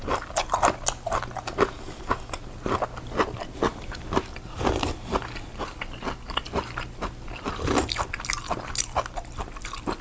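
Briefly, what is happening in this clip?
Close-miked eating sounds: biting and chewing food, with many irregular, moist crunching clicks. A low steady hum runs underneath.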